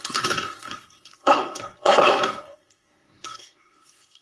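Raw beef chunks sliding off a plate and dropping into an empty metal pressure cooker, pushed in by hand: a run of wet thuds and knocks against the pot, the two loudest about one and a half and two seconds in.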